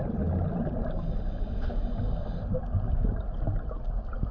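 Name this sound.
scuba bubbles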